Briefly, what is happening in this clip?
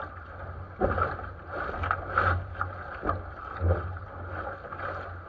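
A 470 sailing dinghy under way.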